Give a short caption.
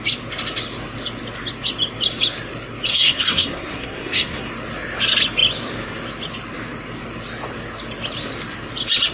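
House sparrows chirping at a seed feeder: short, sharp chirps throughout, now single, now bunched into quick runs.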